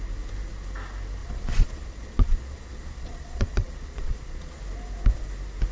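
About half a dozen sharp clicks, spaced irregularly a second or so apart, from a computer being operated to scroll and page through a PDF document, over a steady low hum.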